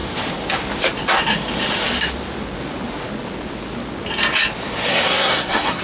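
Small metal pen-turning bushes clicking and sliding onto a steel lathe mandrel: a few light clicks, then a short scraping rub.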